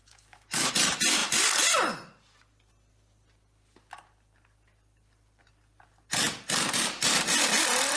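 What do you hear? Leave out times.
Pneumatic impact wrench hammering on the flywheel bolts of a BMW M10 engine, working them loose.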